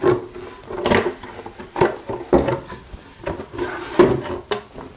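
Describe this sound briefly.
Wooden lid of a small box being lowered and closed onto a half mortise lock to test the fit of the newly mounted selvage: a string of wooden knocks and rubbing.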